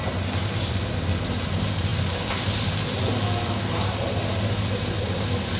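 Flour-dusted seitan slices sizzling steadily in hot olive oil in a stainless steel pan, with light scrapes of a wooden spatula as they are turned, over a low steady hum.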